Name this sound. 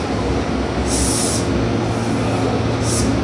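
train air brakes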